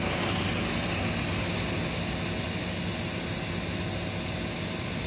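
Prototype QUIVR electric pressure washer spraying through a test nozzle and inline pressure gauge: a loud, steady hiss of the high-pressure water jet over the hum of the electric motor and pump, running at about 1,000 psi.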